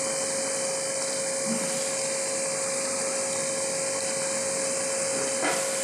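Balushahi frying in hot oil in an aluminium pan, a steady sizzling hiss as the oil keeps bubbling around them, with a steady hum tone underneath. There is a light click near the end.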